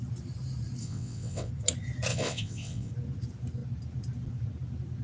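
A few faint clicks and taps of a small HO-scale model truck and trailer being handled and set on a display turntable, the sharpest about one and a half seconds in, over a low steady hum.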